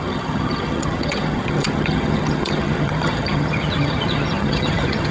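A gateball mallet strikes the ball with one sharp wooden clack about one and a half seconds in, followed by a smaller click under a second later, over steady open-air background.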